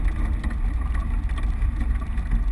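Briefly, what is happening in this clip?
Land Rover Defender engine running steadily with a low rumble as the vehicle crawls along a rutted dirt lane, heard from inside the cab.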